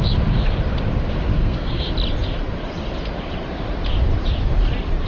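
Birds chirping in short, repeated high calls, several half a second in clusters, over a rumble of wind on the microphone.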